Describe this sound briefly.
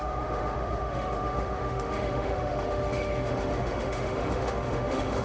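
GM-engined DSB MY diesel locomotive running steadily under way: a low pulsing engine rumble with a steady whine, and light scattered clicks of the wheels on the track.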